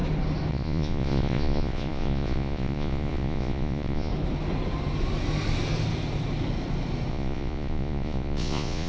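Interior of a 1998 Jelcz 120M city bus under way: its WSK Mielec SWT 11/300/1 six-cylinder diesel runs with a steady drone, a faint rising whine about halfway through, and a hiss comes in near the end.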